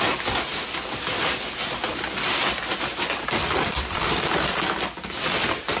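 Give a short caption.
Plastic shopping bag rustling and crinkling as hands rummage through it and pull items out.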